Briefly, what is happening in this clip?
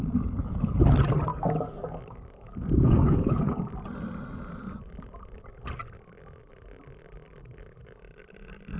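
A diver's breathing heard underwater.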